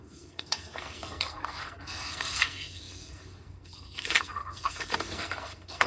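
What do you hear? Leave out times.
A large sheet of origami paper being folded on a cutting mat: rustling and sliding in a few bursts, with sharp crinkles as the fold is creased and smoothed flat by hand.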